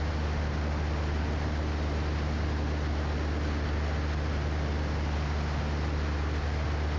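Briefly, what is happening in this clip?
Cessna 172's piston engine and propeller running steadily in flight, a constant drone under a rush of air noise.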